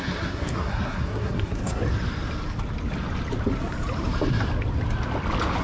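Wind on the microphone over the steady wash of water around a small boat, with a few light knocks and clicks from gear on board.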